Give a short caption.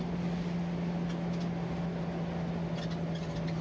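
Intercity bus's diesel engine and exhaust running under way, heard from inside the passenger cabin as a steady drone over road noise.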